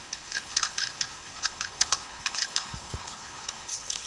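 Irregular light clicks and taps of hard plastic: a child's toy plastic tool knocking against a plastic hose fitting as she handles them.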